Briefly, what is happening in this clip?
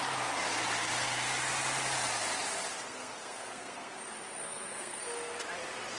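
Mercedes-Benz Citaro city bus pulling away and driving past.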